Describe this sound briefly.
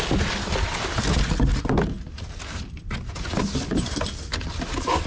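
Corrugated cardboard being folded and pushed about on a steel diamond-plate tailgate.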